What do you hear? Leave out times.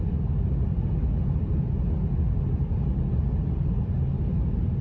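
Steady road noise of a car driving at speed, heard from inside the cabin: a constant low rumble of engine and tyres with no breaks.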